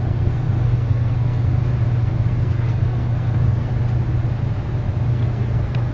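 Steady low hum with an even hiss over it, and a few faint clicks about halfway through and near the end.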